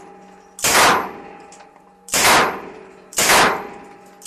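Sterling L2A3 9×19 mm submachine gun fired in single shots: four sharp shots roughly a second apart, each followed by a short ringing decay in an indoor range.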